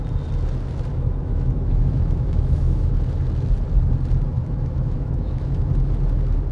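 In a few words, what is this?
car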